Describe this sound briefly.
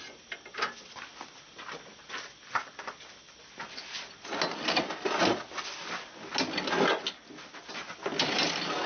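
Steel snowplow blade and frame being shifted and pushed onto the vehicle's plow mount: repeated metal clanks and knocks.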